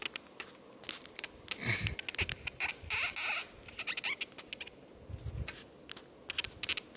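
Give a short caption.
Irregular rustling, scraping and clicking close to the microphone, like fabric and hands moving against it.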